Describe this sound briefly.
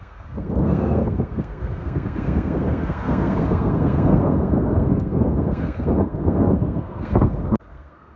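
Wind buffeting a phone's microphone.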